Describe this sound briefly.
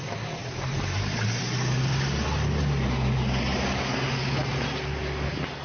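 A motor vehicle's engine passing close by.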